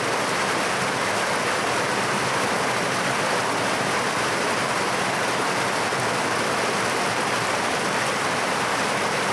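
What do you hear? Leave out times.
Shallow mountain stream rushing over rocks, heard close: a loud, steady, unbroken water noise.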